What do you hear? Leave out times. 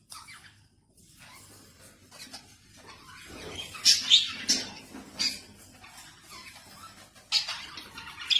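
Budgerigars calling in a cage, in short sharp high-pitched calls that come in two spells.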